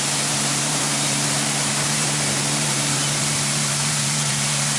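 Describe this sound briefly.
WashTec SoftWash rollover car wash spraying water over a car: a loud, steady hiss of spray over the hum of its pump and gantry.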